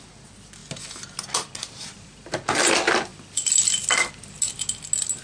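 Stamping supplies handled on a craft desk: scattered light plastic clicks and taps with short rustles, denser in the second half, as the ink pad and stamp are put away and paper pieces are moved.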